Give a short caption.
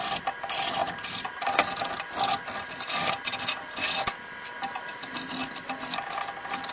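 Sped-up time-lapse sound of grip tape being peeled and pressed onto a scooter deck: a fast, busy chatter of clicks and rustles over a steady high whine.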